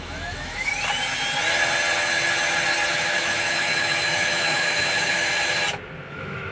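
Cordless drill driving a screw into a van seat back: the motor whine rises as it spins up, runs steadily for about four seconds, then cuts off suddenly.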